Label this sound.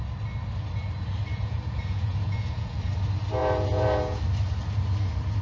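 train horn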